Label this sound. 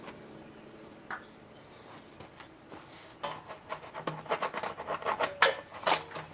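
engine parts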